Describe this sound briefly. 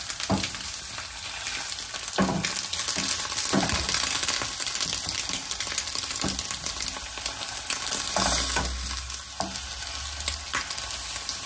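Eggs sizzling in oil in a small nonstick frying pan.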